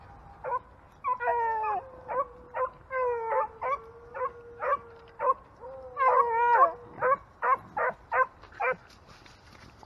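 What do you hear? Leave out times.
Beagles baying on a rabbit's trail. A quick string of barks and drawn-out, wavering bawls comes first and is loudest.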